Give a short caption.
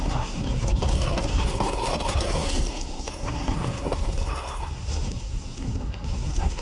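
Mountain bike riding down a leaf-covered dirt trail: tyres rolling over dry leaves, roots and stones, the bike rattling and clicking over the bumps, louder in surges. A thin high whine comes and goes.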